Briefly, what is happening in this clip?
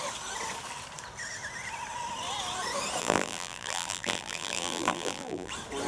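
Radio-controlled monster truck driving through mud, its motor and gears whining and rising and falling in pitch as the throttle is worked.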